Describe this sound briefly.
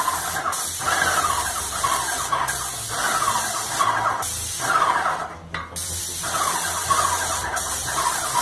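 Graco Magnum LTS 15 airless paint sprayer spraying paint onto a wall.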